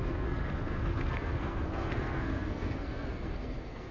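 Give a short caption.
Wind buffeting the microphone and tyres rumbling over a rough dirt towpath as a Dualtron Thunder electric scooter rides along, with small knocks from bumps in the path.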